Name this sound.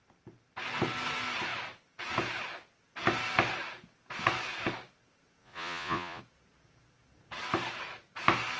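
electric screwdriver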